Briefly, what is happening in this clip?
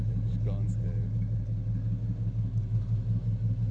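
1974 Chevrolet Monte Carlo's 350 cubic-inch V8 idling through a true dual exhaust with Flowmaster Super 44 mufflers and no catalytic converter.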